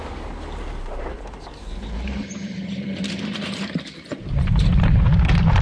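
Off-road vehicle engine running. About four and a half seconds in, a much louder low rumble sets in suddenly.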